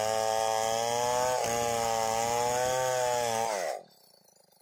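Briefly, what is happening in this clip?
Stihl 070 two-stroke chainsaw running under load as it rips lengthwise through a squared timber, its pitch wavering with the cut.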